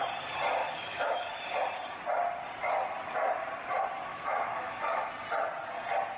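Steady steam chuffs from an MTH Proto-Sound 2.0 O gauge steam locomotive's onboard sound system, evenly spaced at about two a second as the train runs at an even speed.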